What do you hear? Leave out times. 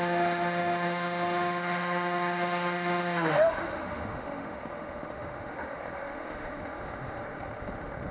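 Small two-stroke glow engine of a radio-controlled model airplane.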